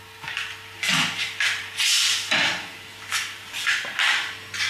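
Kitchenware being handled: a saucepan, a cup and cupboards knocked and set down in a quick series of clatters and knocks, the loudest near the end. A faint steady hum runs underneath.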